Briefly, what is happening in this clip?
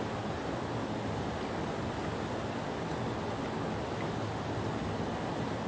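Creek rapids pouring over a low rock ledge: a steady, unbroken rush of whitewater, fullest in the low and middle range.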